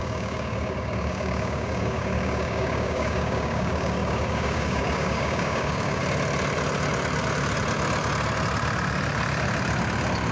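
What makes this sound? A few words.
tractor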